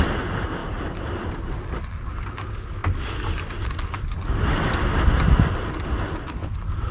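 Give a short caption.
Wind buffeting the microphone over the slow roll of a small pickup's tyres on asphalt as it is pushed by hand with its engine dead, with irregular low thuds.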